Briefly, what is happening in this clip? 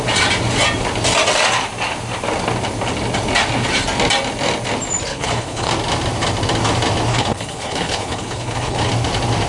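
Steam locomotive running along the line, heard from its cab: a steady low rumble of the engine and wheels with rail clatter.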